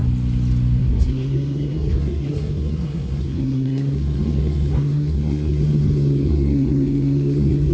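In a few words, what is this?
vehicle engine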